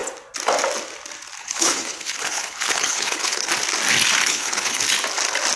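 Clear plastic bag crinkling and rustling as toy pieces are pulled out of it, with a few sharp knocks of plastic pieces.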